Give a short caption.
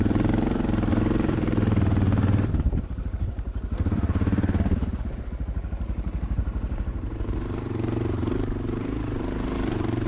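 Off-road motorcycle engines on rough dirt trails, heard from the rider's position, revving up and easing off over and over as the throttle is worked, with brief drops in engine sound between bursts.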